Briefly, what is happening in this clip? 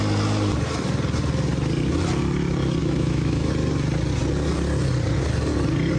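Small, low-powered motorcycle engine running while ridden over a rough dirt track; the steady engine note changes pitch in steps.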